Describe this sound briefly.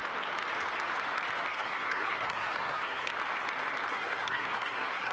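Audience applauding steadily, a dense, sustained clapping of many hands.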